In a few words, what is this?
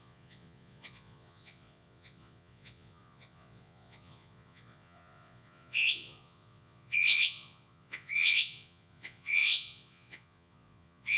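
lovebird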